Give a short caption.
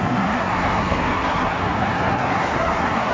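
Road traffic at a multi-lane intersection.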